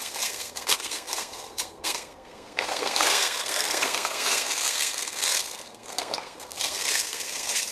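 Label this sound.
dry leaves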